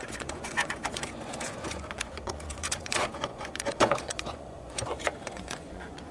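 Irregular plastic clicks and knocks from handling a car tail light and pressing and pulling its wiring connector plug. The strongest knock comes about halfway through.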